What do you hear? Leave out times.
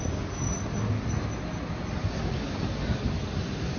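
City street traffic noise: a steady low rumble.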